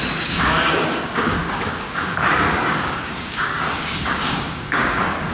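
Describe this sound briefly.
Table tennis rallies: the ball clicks sharply and repeatedly off the bats and the table, in short runs of hits with pauses between points. People are talking in the background.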